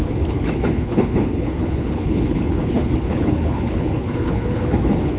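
Inside the carriage of a KRL Commuterline electric train running at speed: a steady low rumble of wheels on the track, with a few sharp clicks over rail joints.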